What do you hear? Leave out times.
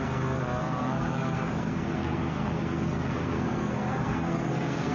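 Steady engine drone.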